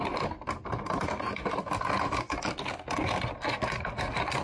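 Stiff clear plastic toy packaging crackling and snapping in quick, irregular clicks as it is handled and cut open with scissors.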